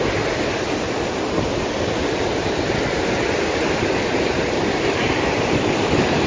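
Sea surf washing up over a sandy beach: a steady rushing noise with no single wave break standing out.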